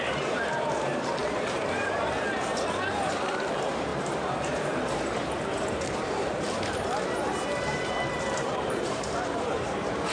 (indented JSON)
{
  "title": "berlin, skalitzer straße: 1st may soundwalk (4) - the city, the country & me: 1st may soundwalk (4)",
  "date": "2011-05-01 23:40:00",
  "description": "1st may soundwalk with udo noll\nthe city, the country & me: may 1, 2011",
  "latitude": "52.50",
  "longitude": "13.42",
  "altitude": "39",
  "timezone": "Europe/Berlin"
}